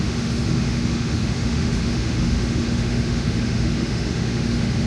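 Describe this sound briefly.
Steady rumble and hum inside a Metra Nippon Sharyo bi-level coach as the commuter train runs along the line, with wheels on rail and a constant low hum.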